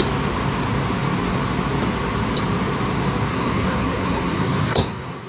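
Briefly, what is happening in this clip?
Light metallic clicks and taps of a small metal tool working at a phone's SIM card slot while it is being desoldered from the circuit board, over a steady low hum.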